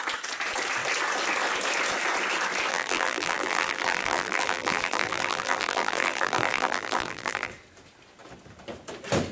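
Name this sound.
applause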